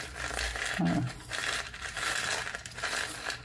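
Paper masking tape being wound by hand around a cardboard tube, crinkling and rustling in soft, irregular scratches.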